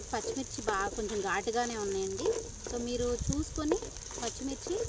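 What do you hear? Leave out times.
Sliced onions, whole spices and green chillies sizzling in hot oil in a clay pot while a wooden spatula stirs them, with a voice talking over the frying.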